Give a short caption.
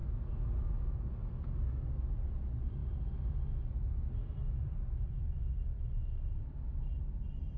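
Steady low rumble of road and engine noise from a car driving in slow city traffic.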